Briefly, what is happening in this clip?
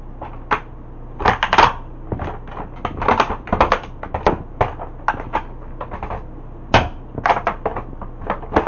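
Cowboy boots stomping and grinding on a plastic toy tow truck, its plastic cracking, snapping and crunching in a long run of sharp irregular cracks.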